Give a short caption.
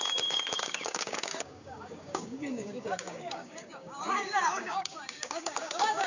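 Referee's whistle.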